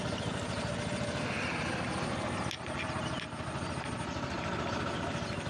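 A small engine running steadily with a fast, even pulse, and two sharp clicks close together a little before midway.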